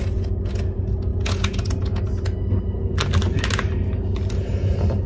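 Kitchen knife slicing a block of cheese and tapping on a wooden cutting board: an irregular scatter of light clicks and knocks, over a steady low hum.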